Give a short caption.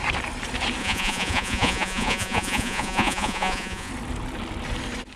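Mountain bike riding down a dirt trail: a rough rumble of tyres on dirt, with rattling clicks and wind on the microphone.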